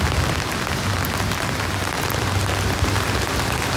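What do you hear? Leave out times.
Steady rain falling on city surfaces, a dense patter of individual drops ticking over a hiss.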